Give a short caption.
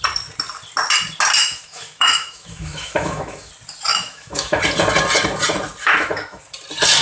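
Metal slotted spatula scraping and clanking against a metal wok and a plate, irregular clinks and scrapes with a short metallic ring, while chilli sambal is seasoned and stirred.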